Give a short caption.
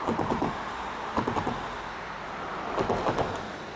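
Footsteps crunching on gravel ballast.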